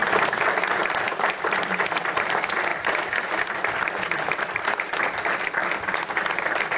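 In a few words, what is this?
applause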